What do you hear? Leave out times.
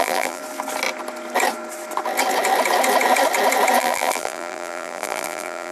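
Industrial sewing machine stitching black leather, running in several short runs with abrupt stops, its needle strokes a rapid ticking.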